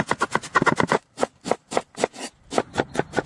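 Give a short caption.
Large knife slicing through onions onto a wooden cutting board: sharp chopping strikes.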